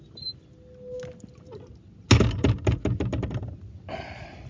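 A sailboat's stern boarding ladder being raised out of the water: about two seconds in, a quick clatter of rattling clicks and knocks lasting under two seconds.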